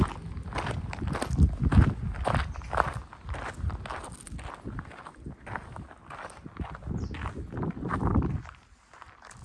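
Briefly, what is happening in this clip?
Footsteps walking steadily on a gravel path, each step a crunch. Low gusts of wind buffet the microphone at times.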